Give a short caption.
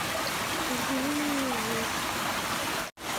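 Stream running, a steady rush of water throughout.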